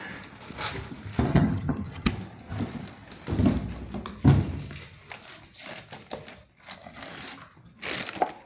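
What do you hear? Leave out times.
Plastic packaging crinkling and rustling as it is handled and pulled off a new juicer mixer grinder, in irregular crackly bursts.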